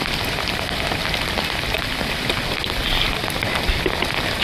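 Steady rain falling, with many scattered sharp ticks of individual drops landing close by. The shower is growing heavier.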